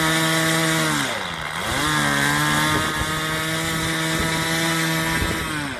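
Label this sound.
model airplane engine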